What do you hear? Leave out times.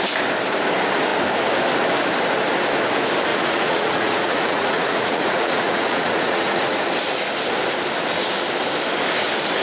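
Rotary tablet press running steadily as it compresses chicken bouillon powder into cubes: a continuous, even mechanical noise with a few scattered clicks.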